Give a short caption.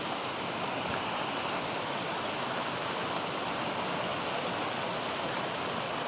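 Steady rain, an even hiss that holds unchanged with no thunder.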